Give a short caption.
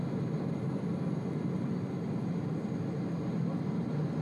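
Steady jet cabin noise of an Emirates Boeing 777 on approach, heard from a window seat beside the engine: an even low rush of engine and airflow with faint steady tones above it, unchanging throughout.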